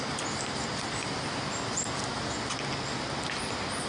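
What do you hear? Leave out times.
Groundhog chewing an apple held in its paws: scattered short, sharp crunches and clicks of biting. Under them runs a steady background hum, with faint, high bird chirps repeating throughout.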